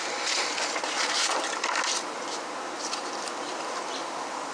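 Paper pages of a disc-bound journal being turned, a few short crisp rustles in the first two seconds or so.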